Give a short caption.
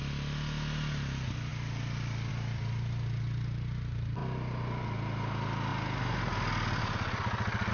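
Polaris ATV engine running under load as it tows a heavily loaded log trailer through snow. The engine note rises and falls in pitch.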